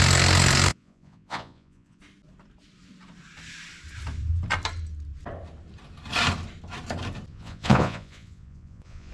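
An 18-volt cordless power tool runs for about a second on a fuel-tank strap bolt and cuts off suddenly. Scattered metal knocks and clanks follow as the loosened tank strap and bracket are handled, with a faint steady low hum in the last second or so.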